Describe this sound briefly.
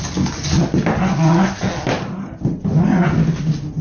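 Dog growling in play, in several low, drawn-out stretches while mouthing and shaking a stuffed toy.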